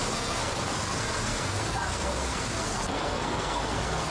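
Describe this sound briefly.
Torrential rain pouring down on a street, a steady loud hiss of water hitting pavement and vehicles, with a low rumble underneath.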